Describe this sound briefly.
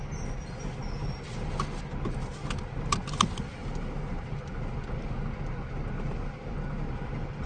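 BR Class 33 diesel locomotive D6515 passing slowly over a level crossing, its engine a steady low hum, heard from inside a waiting car.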